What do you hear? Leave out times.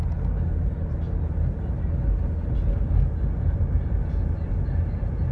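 Steady low rumble of engine and tyre noise inside a Chevrolet Cobalt cruising at highway speed.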